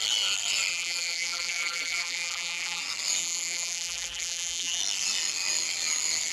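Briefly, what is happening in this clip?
A small power tool spinning a sanding pad, wet-sanding a plastic motorcycle headlight lens with fine sandpaper to take off yellowing and scratches. It is one stage of several grits: a high whine that dips in pitch and recovers several times, over a gritty scrubbing noise.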